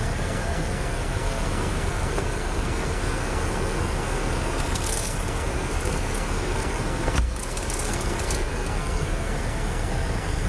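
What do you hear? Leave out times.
Steady noise of a car running, heard from inside the cabin.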